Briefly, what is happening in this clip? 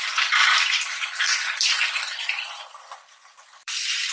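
Potatoes, onion and green peppers sizzling as they fry in a cast iron wok while being stirred with a wooden spatula.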